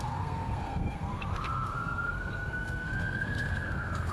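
Emergency vehicle siren in a slow wail: falling in pitch, rising again over about three seconds, and starting to fall once more near the end, over a low steady rumble.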